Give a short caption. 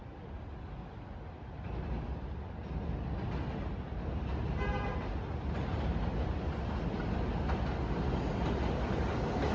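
New York City subway train of R62A cars on the 1 line approaching along elevated track.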